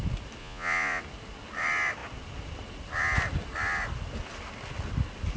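A crow cawing four times, short calls about a second apart, over scattered low thumps.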